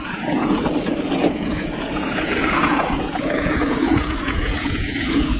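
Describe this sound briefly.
Electric mountain bike rolling fast down a dirt trail: knobby tyres rumbling over the ground, with wind rushing over the mountain-bike camera's microphone. The noise is uneven.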